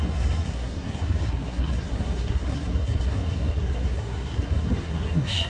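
Steady low rumble of room background noise, with a man's voice starting near the end.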